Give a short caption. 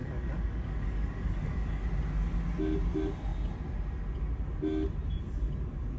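Car cabin noise while driving: a steady low rumble of engine and tyres on the road.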